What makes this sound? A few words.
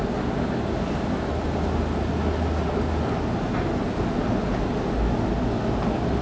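pressure cooker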